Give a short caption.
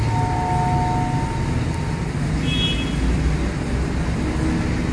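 German shepherd puppy giving a few short yips and whimpers while it is held and vaccinated.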